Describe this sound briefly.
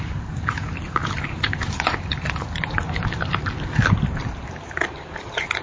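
Renascence Bulldogge puppy chewing a raw chicken leg quarter: irregular crunches and clicks as its teeth work the raw bone and meat, over a low background hum.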